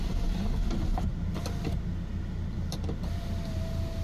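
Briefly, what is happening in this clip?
2012 Hyundai i30 running with a steady low rumble and a few sharp clicks.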